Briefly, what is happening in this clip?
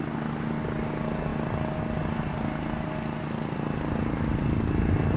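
AgustaWestland AW109SP GrandNew twin-turbine helicopter approaching, its rotor and engine sound growing steadily louder as it nears.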